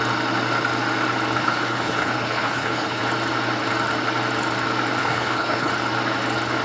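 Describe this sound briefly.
Burke horizontal milling machine running with a steady motor hum, its side-milling cutter taking a light finishing skim cut on the bevel of hand-scraper blanks.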